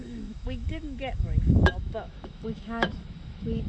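Indistinct short bits of talking over wind rumbling on the microphone, with two sharp clicks, one about two seconds in and one about a second later.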